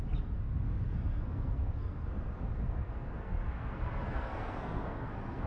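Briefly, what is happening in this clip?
Car driving on a city road.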